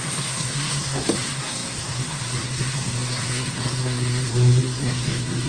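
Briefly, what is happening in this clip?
Chicken mince frying in oil in a non-stick wok, sizzling steadily while a silicone spatula stirs and scrapes through it.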